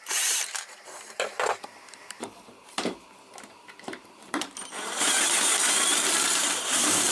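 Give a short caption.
A J.L.D Tool cordless drill-driver drives a screw into a wooden board.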